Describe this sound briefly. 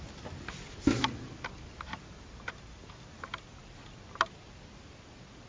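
Handling noise.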